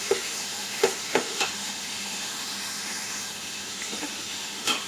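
Chicken pieces frying in hot oil with fried onions: a steady sizzle, broken by a few sharp clicks of a metal slotted spoon knocking and scraping against the metal pot as it stirs.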